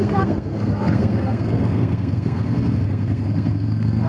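Vehicle engines idling in slow traffic, a steady low hum, with faint voices in the first second or so.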